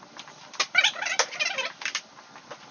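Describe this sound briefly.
Power drill boring through a wooden post.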